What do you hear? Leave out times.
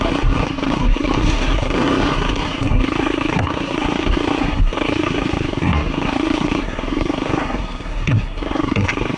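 Dirt bike engine revving up and down in repeated surges as the rider works the throttle on a rough trail, with sharp knocks and clatter from the bike over the ground.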